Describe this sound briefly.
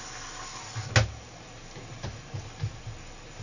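LG Inverter Direct Drive 9 kg front-loading washing machine filling for the main wash, with water hissing in through the detergent drawer.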